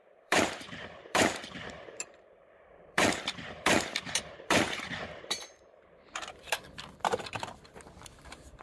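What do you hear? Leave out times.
AR-15 rifle firing single shots in an uneven string.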